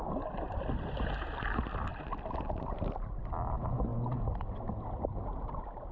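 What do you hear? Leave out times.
Water sloshing and gurgling around a GoPro camera in the sea, a continuous rushing wash that swells and eases.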